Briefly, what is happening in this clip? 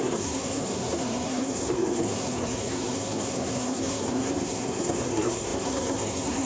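A single-engine propeller plane's engine and propeller running steadily in flight, heard from inside the cabin. It is an unbroken, even drone with a few strong steady hum tones.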